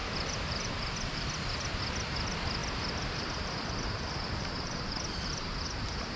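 Insect chirping high and steady, several pulses a second, over a constant rushing background noise, with one brief knock near the end.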